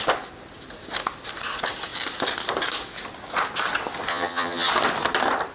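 Paper pages rustling as a book is leafed through: a run of soft crinkles and small flicks.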